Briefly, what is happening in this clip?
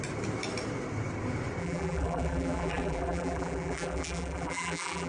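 Metal spoon clinking against small glass bowls while chopped onion is spooned onto the chaat.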